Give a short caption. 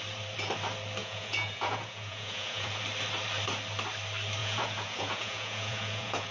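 Taro greens and a hilsa fish head sizzling steadily as they fry in oil in a metal kadai, while a metal spatula stirs and scrapes through them, with scattered sharp clicks of spatula on pan.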